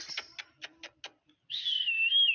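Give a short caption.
Rose-ringed parakeet giving a string of whistled, warbling calls that glide up and down in pitch.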